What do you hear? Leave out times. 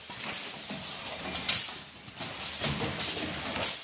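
Turntable-type detergent packaging machine running through its cycle.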